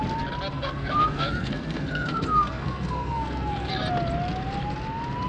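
Wailing siren gliding slowly up and down, about one rise and fall every four to five seconds, over the low running noise of a vehicle on a gravel track, with a couple of short knocks.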